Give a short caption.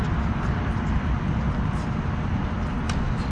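Steady low rumbling background noise.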